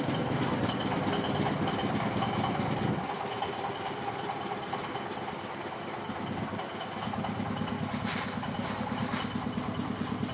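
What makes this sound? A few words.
grinder engine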